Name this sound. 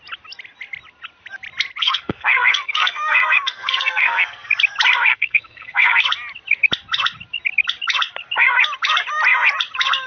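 quail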